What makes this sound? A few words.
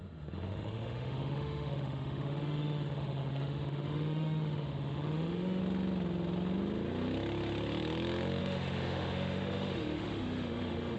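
vehicle engine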